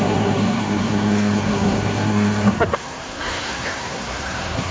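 Lada Niva engine pulling at steady revs through mud, a loud even drone. About two and a half seconds in it cuts off abruptly to a quieter engine hum under outdoor noise, with a few sharp knocks near the end.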